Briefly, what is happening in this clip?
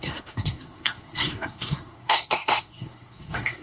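Kitchen utensils clinking and knocking against dishes and a pot as food is stirred and handled, in irregular sharp strikes with short quiet gaps.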